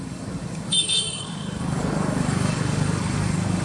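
A motor vehicle engine runs steadily and grows louder about halfway through. About a second in there is a brief high-pitched toot.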